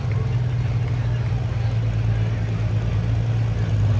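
Diesel pulling truck's engine running steadily at low speed, a continuous low drone, as it sits at the line before launching down the track.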